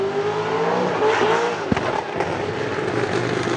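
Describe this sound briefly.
A naturally aspirated LS7 V8 drift car revving hard and falling back over and over as it slides, with continuous tyre screech, in two loud passes. Two sharp exhaust pops stand out in the quieter stretch between them.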